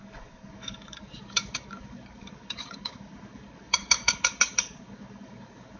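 Light clicks and clinks from handling a small ceramic pot of melted butter. About three and a half seconds in comes a quick run of about seven ringing clinks in under a second.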